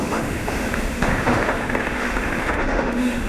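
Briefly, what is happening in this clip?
Mountain bike descending a dry dirt forest trail at speed: continuous rattling, tyre noise on dirt and repeated knocks as it runs over roots and bumps.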